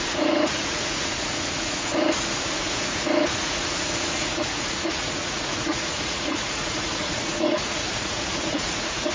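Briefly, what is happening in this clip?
HVLP gravity-feed spray gun hissing with compressed air as it sprays thinned enamel paint.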